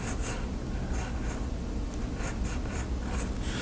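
Yellow wooden pencil sketching on drawing paper: a series of short, faint scratchy strokes.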